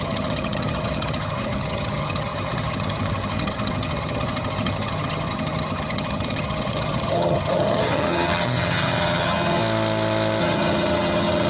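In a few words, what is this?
leaf blower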